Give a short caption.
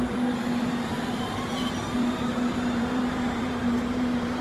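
NordWestBahn electric multiple unit's traction drive whining.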